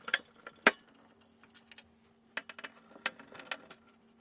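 Hand-held Phillips screwdriver undoing screws in a tumble dryer's metal back panel: scattered small metallic clicks and ticks, the sharpest about a second in and a cluster a little later.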